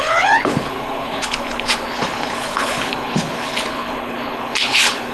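A door creaking open, its hinge squeal rising in pitch, then a sharp knock about half a second in as it swings to. After that, scattered light knocks and scuffs of footsteps on a concrete floor.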